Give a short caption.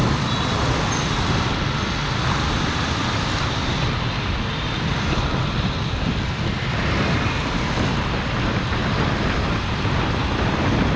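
Steady, loud road and traffic noise, heaviest in a low rumble.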